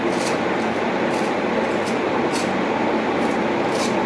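A steady mechanical whooshing hum, the loudest sound throughout, with a few faint, short, irregular scrapes of a kitchen knife peeling the skin off a frozen tomato.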